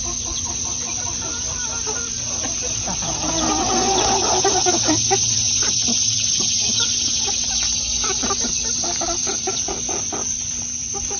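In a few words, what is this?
chicken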